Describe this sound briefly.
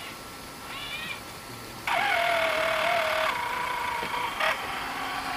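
Electric drive motor of an RC model truck whining under power.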